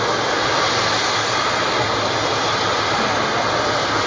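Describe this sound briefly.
Steady rushing jet engine noise from an Emirates Boeing 777-300 airliner, holding an even level throughout.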